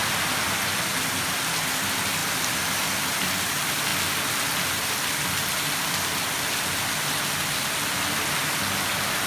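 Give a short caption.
Heavy rain pouring down steadily and splashing into puddles on a waterlogged lawn.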